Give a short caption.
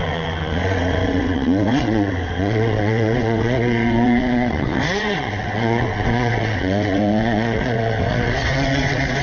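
Two-stroke dirt bike engine heard from the rider's position, revving up and falling back over and over as the throttle is worked along the track.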